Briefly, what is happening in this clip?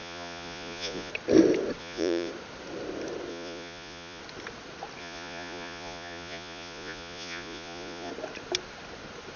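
Underwater sound picked up through a camera housing.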